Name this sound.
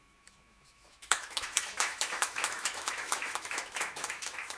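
applause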